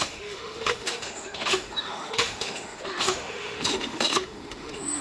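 Hand pump on a tube well being worked by hand: its handle clanks and squeaks with each stroke, about once every three-quarters of a second.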